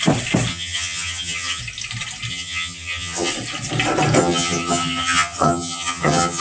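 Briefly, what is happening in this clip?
Oil heating quietly in a wok on a gas burner, with scattered small clicks.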